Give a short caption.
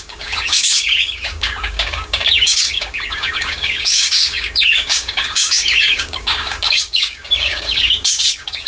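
Budgerigars chirping and chattering continuously in quick, high twittering calls.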